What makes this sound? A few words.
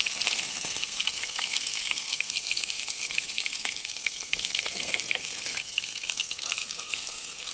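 frying food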